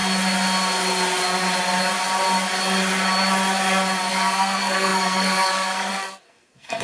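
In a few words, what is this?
orbital sander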